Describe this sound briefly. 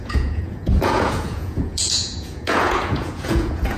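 Cardboard box being knocked and scraped as a dog noses around inside it: a few sharp knocks and rustles.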